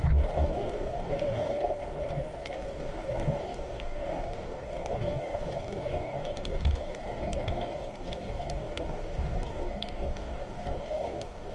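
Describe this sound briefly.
Muffled underwater sound recorded from a camera below the surface: a steady dull wash of water with scattered faint clicks.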